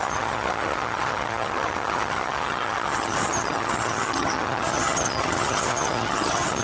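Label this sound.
outdoor ambience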